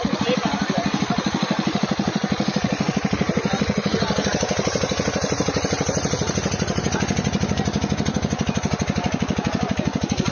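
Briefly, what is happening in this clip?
An engine running steadily with a rapid, even pulse, at a constant level.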